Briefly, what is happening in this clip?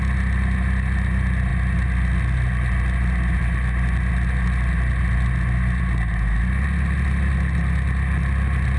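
Motorcycle engine running at a steady cruise, heard from an onboard camera with wind rushing over the microphone.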